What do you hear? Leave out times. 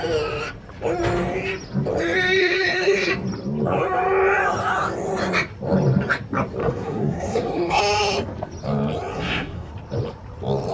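Kunekune pigs grunting and squealing over and over.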